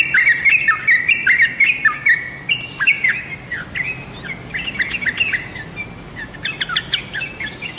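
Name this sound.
bulbul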